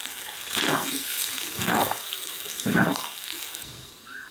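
Ground meat with tomatoes and peppers sizzling in a wide black pan over a fire, stirred with a wooden spatula: a steady frying hiss with three louder scraping strokes about a second apart. The sizzle stops shortly before the end.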